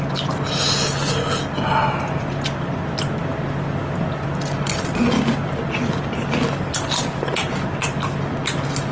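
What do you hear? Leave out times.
Close-miked eating of spicy tteokbokki.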